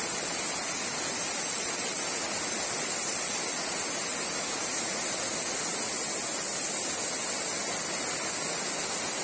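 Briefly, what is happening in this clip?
Steady rush of water from a waterfall and rocky rapids, an even, unbroken noise throughout.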